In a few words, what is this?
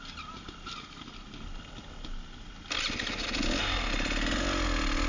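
motorcycle engine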